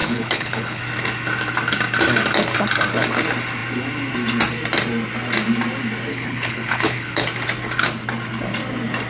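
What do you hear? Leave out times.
Steel marbles clicking and clattering at irregular moments as they roll and drop through a plastic marble run, over a steady low hum.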